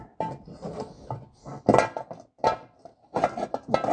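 Dented sheet-metal air cleaner cover from a Ford tractor clanking and knocking on a workbench as it is handled and worked to straighten it. The metallic clanks come irregularly, with a short ring after each, and bunch together near the end.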